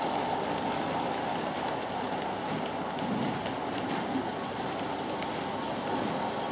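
0 gauge model freight wagons rolling along the layout track: a steady running noise from the wheels on the rails.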